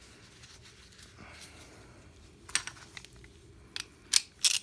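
A few sharp metallic clicks and clinks of a socket and extension being handled, starting about three seconds in after a quiet stretch of faint rag rubbing.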